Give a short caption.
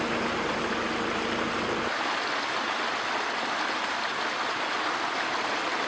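A small forest stream cascading over rocks: steady rushing and splashing water.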